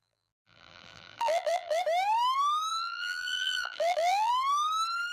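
Police car siren: a few quick yelps, then a long wail rising in pitch that breaks off sharply and starts rising again.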